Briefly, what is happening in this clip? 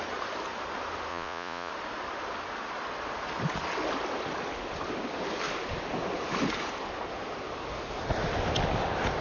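Shallow rocky stream running steadily, a rushing wash of water with wind buffeting the microphone.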